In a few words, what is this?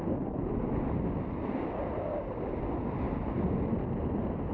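wind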